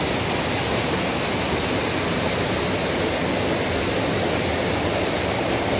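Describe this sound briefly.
Mountain stream rushing and splashing down over boulders in small cascades.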